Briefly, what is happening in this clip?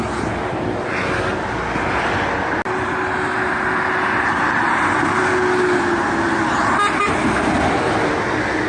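Steady motorway traffic noise from cars and lorries passing below.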